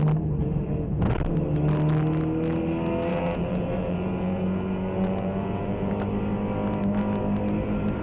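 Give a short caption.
Seat Supercopa race car's turbocharged four-cylinder engine at racing revs, heard from inside the cockpit, its pitch rising and falling through the gears.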